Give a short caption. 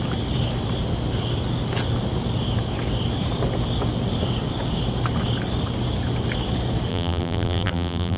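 Night insects chirping steadily.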